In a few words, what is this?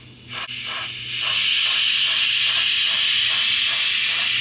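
model steam locomotive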